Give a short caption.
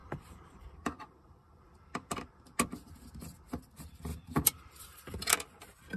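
Scattered sharp clicks and small metallic clinks of a Phillips screwdriver working screws out of a metal fuel pump access panel.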